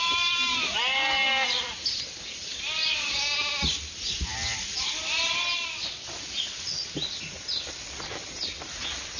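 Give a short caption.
A flock of sheep and young lambs bleating over and over, with many short, wavering calls overlapping one another.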